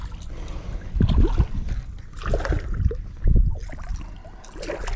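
Water splashing as a hooked largemouth bass thrashes at the surface beside the boat, with irregular low thumps of wind and handling on the microphone.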